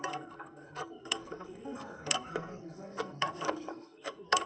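Steel open-end spanner clicking against a fuel-pipe union nut on a diesel engine's injection pump as the nut is worked tight: irregular sharp metal clicks, several a second.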